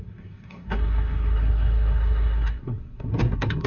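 A sharp clack, then a small electric motor whirring steadily for about two seconds, then a quick run of clicks and knocks.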